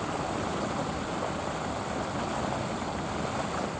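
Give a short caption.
Steady outdoor background noise, an even hiss with no distinct events.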